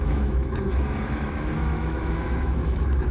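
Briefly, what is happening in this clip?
XY 1100R buggy's engine running hard at race speed, recorded on board, its revs rising and falling continuously as it is driven along a dirt track.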